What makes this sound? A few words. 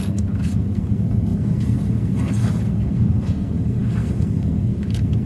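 rifle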